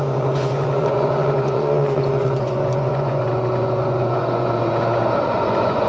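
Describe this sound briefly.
Volvo B9TL double-decker bus heard from inside, its six-cylinder diesel engine and drivetrain running.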